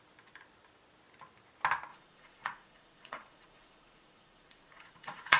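Plastic clicks and knocks as a battery pack is pressed and fitted into a Beast King RC car's battery tray: a few single clicks spaced out, then a cluster near the end with the loudest knock.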